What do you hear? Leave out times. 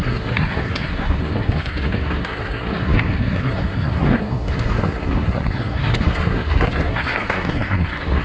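Wind buffeting a helmet-mounted camera's microphone as a mountain bike rides down a rocky trail, with tyres crunching over loose stones and the bike rattling and clattering over the rough ground.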